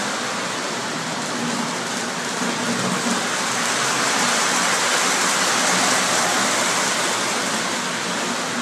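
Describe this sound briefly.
O gauge model trains running on three-rail track: a steady rushing rumble of wheels and motors on the rails that swells and fades as trains come close and move away.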